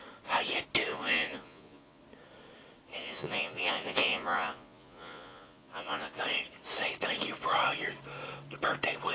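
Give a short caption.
A person whispering close to the microphone in several short phrases.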